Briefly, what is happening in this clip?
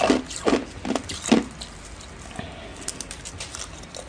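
Biting and chewing solid ice: repeated sharp cracks and crunches as pieces snap off a clear ice block and are chewed, coming in irregular clusters with a couple of short quieter pauses.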